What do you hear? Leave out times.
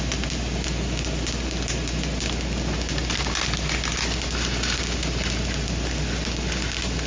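Garlic fried rice sizzling in a hot pan while stirred with a wooden spatula.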